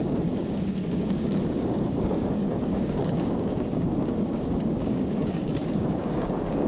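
Wind buffeting a phone's microphone: a steady, loud, low rushing noise that never lets up.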